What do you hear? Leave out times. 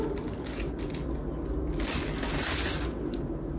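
Rustling and crinkling of a plastic bag and clothes being handled and folded, irregular and uneven.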